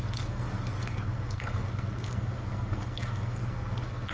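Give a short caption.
Close-miked chewing of buttery seafood boil.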